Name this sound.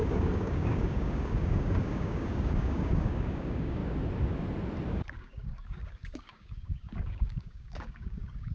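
kayak paddling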